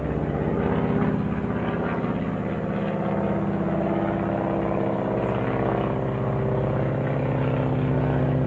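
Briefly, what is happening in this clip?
Airplane flying over.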